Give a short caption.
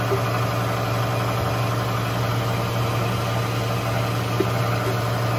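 A motor running with a steady hum.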